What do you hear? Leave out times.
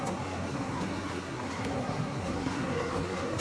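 Jenz HEM 561 Z wood chipper running steadily with a wavering hum as its crane handles wood, heard from the operator's cab.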